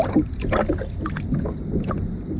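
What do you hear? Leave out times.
Sea water slapping and gurgling against a kayak hull.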